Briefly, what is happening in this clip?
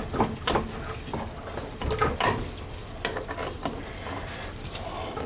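Scattered metal clicks and scrapes as a bolt, threaded into the spacer inside an ATV's rear hub carrier, is used to work the spacer back.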